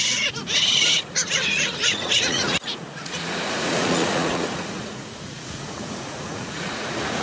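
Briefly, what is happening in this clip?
Ocean surf washing onto a sandy beach.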